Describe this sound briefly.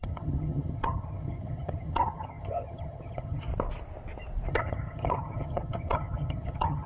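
Pickleball paddles hitting a plastic pickleball back and forth in fast doubles rallies.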